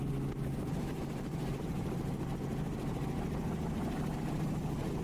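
Robinson R44 helicopter in flight, heard from inside its open-doored cabin: a steady, loud drone of the main rotor and its six-cylinder Lycoming piston engine.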